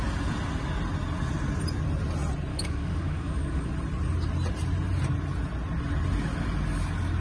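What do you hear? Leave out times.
Suzuki Mehran's small three-cylinder petrol engine running and being revved as the accelerator pedal is pumped, heard from inside the cabin.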